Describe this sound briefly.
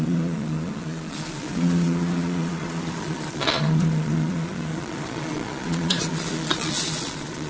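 Chinese kale (kailan) stir-frying in a steel wok, sizzling, with a metal utensil scraping and clinking against the pan now and then.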